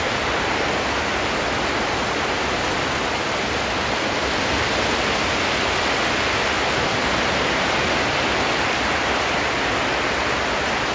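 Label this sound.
sea waves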